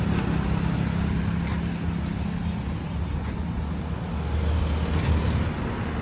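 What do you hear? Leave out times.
Road traffic: cars and pickup trucks driving past on a busy street, engine and tyre noise swelling and fading as each goes by.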